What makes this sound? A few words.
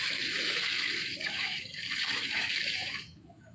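pouring water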